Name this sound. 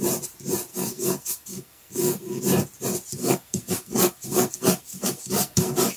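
pen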